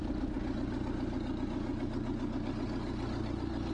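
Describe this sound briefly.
Small cabin cruiser's engine running at a slow steady speed as the boat passes close by, a low drone.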